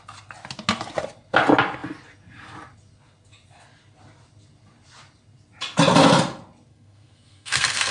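Kitchen handling sounds: cookware and cutlery clattering on a countertop in a few separate knocks, then baking paper rustling near the end.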